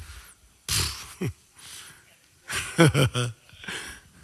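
A man laughing in short breathy bursts, close on a headset microphone, about a second in and again around three seconds in.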